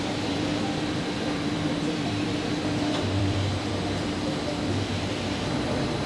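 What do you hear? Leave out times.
Steady loud din of textile dyeing and finishing machinery, with a humming tone running throughout and a low hum that switches on and off several times.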